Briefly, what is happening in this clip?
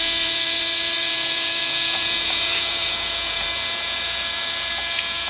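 Brushless spindle motor from a hard disk drive, run on a single coil pulsed at 12 V by a power MOSFET that an Arduino switches from a reed-switch sensor.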